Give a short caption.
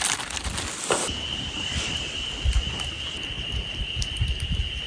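Campfire crackling and hissing.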